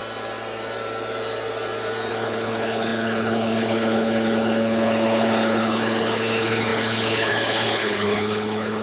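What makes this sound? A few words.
machine hum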